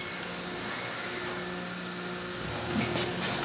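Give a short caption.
Automated sprue-milling cell running.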